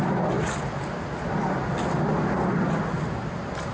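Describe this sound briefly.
Outdoor background noise on a handheld recording.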